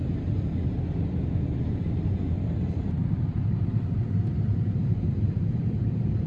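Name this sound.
farm machinery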